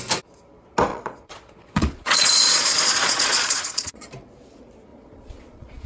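Dry oat-cereal rings poured from the box into a bowl, a rattling pour of about two seconds. A few sharp clicks and knocks come just before it.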